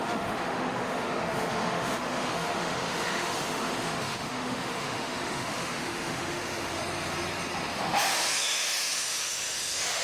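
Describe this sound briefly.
Steam locomotive 734, a 2-8-0, with a steady low running sound.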